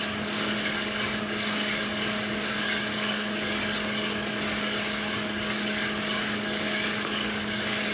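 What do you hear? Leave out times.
Hottop drum coffee roaster running: a steady motor and fan hum, with coffee beans rattling as they tumble in the rotating drum.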